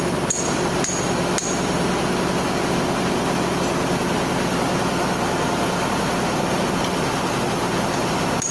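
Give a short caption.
Steady drone of running engine-room machinery, with light metallic clinks of spanners against the compressor's cooler fittings as its nuts are tightened.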